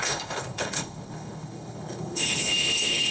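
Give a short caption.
A few sharp clicks.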